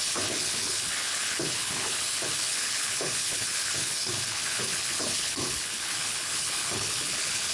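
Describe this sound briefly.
Pork pieces sizzling in a nonstick wok as a spatula stirs and turns them.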